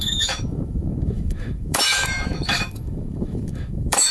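Two pistol shots about two seconds apart, each followed by a steel target ringing out with a bright clang. At the start, the ring of a steel plate from a shot just before is still fading. A steady low rumble, like wind on the microphone, runs underneath.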